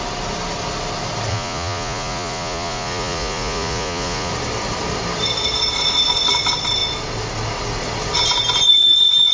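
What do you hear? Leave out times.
Metal lathe cutting a large metal bearing cup for a flour mill: the cutting tool gives a steady, high-pitched whine over the machine's running noise.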